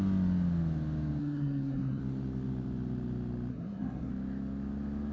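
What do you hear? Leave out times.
Stock exhaust and engine of a 2017 BMW R1200 GS Rallye's 1170 cc boxer twin, heard onboard while riding. The engine note falls as the throttle is rolled off and rises again under acceleration, several times over.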